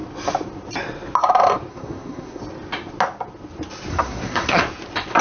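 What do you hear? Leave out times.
Small metal tools and airgun parts handled on a worktop: scattered light clicks, clinks and knocks.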